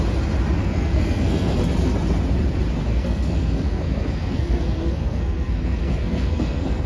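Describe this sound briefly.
Freight train of covered hopper cars rolling past close by, steel wheels running over the rails.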